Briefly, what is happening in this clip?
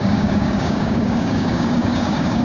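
Claas self-propelled forage harvester running under load while chopping wheat for silage, a steady heavy machine roar that grows slowly quieter as the machines pull away.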